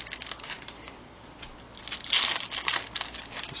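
Foil trading-card pack wrappers crinkling as they are handled, in short faint rustles with a louder crinkle about two and a half seconds in.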